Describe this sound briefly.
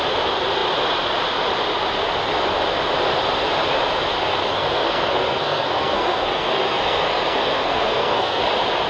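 Large gas fire: escaping gas burning in a tall jet of flame, with a loud, steady rushing noise.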